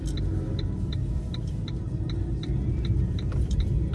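A car's turn-signal indicator ticking evenly, about two and a half ticks a second, over the low rumble of engine and tyres heard inside the cabin, with a low thump near the end.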